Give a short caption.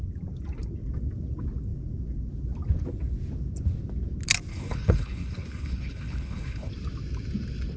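Sounds aboard a small fishing boat at sea.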